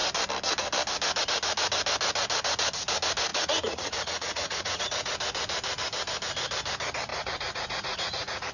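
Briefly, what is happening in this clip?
Spirit box sweeping through radio stations: a steady hiss of static chopped into rapid, even pulses.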